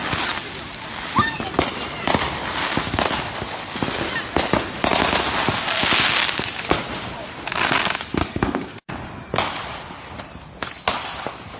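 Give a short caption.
Consumer fireworks going off: repeated sharp cracks and bangs throughout.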